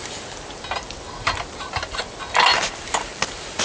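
Lid of a camlockbox trail-camera security box being fitted onto the box: scattered light clicks and taps, with one sharper clack about two-thirds of the way in.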